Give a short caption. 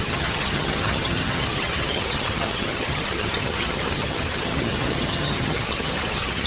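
Steady rain falling.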